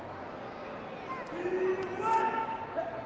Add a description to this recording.
Amphithéâtre.Festival "Cergy Soit!" 2014 .avant un spectacle, le public, s'impatiente . Amphitheater.During Festival "Cergy Soit!" 2014.Audience Before a show.